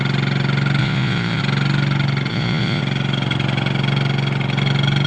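Old Tossa motorcycle engine idling steadily.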